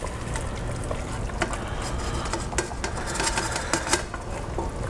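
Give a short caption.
Chunks of potato and vegetables sliding out of a wok and plopping into the liquid of a stew pot, with scraping and clinks of metal as the pan is shaken and scraped empty.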